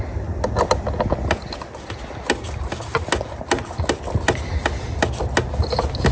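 Hand screwdriver with a T15 Torx bit working a screw out of a mass air flow sensor housing: a series of light, sharp clicks, two or three a second, starting about half a second in.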